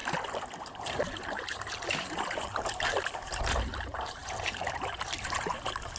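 Kayak paddle strokes: the blades dipping and pulling through calm water, with splashing and dripping and water gurgling along the hull. A low rumble swells about three and a half seconds in.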